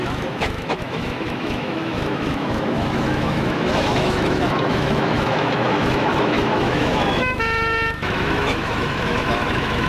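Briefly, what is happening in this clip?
Vintage lorry engine running as it moves slowly past.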